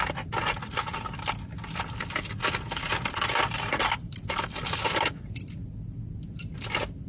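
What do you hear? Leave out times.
Metal chopsticks rattling and clinking inside a plastic cutlery case as it is handled and opened.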